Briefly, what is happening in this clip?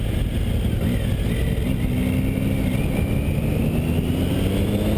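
Triumph Tiger 800 XC's three-cylinder engine running under way, with a steady rush of wind noise over the microphone.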